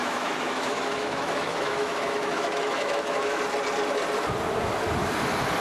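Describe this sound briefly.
Steady rumble of heavy vehicle engines and road traffic.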